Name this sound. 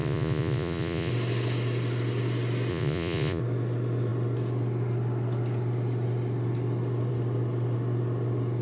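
airbrush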